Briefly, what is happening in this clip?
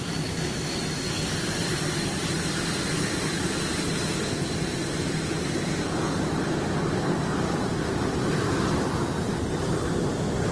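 Twin-engine F/A-18 Hornet jets taxiing past one after another, their turbofan engines giving a high whine that wavers up and down in pitch over a steady rush of jet noise.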